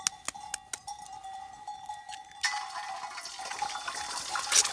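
An egg dropped into a hot enamel pan over a campfire starts sizzling suddenly about two and a half seconds in, and keeps sizzling. Before that there are sharp crackling clicks from the wood fire.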